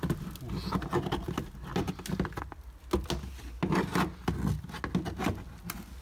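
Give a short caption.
A screwdriver scraping and poking at the rusted sheet-metal floor pan of a Honda Civic, with irregular clicks and knocks as the corroded metal is probed.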